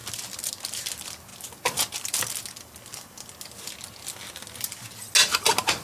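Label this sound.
card pack wrapper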